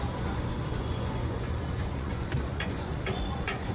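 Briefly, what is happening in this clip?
Chopped tomatoes, onions and peas sizzling on a large flat tawa griddle over a steady low rumble.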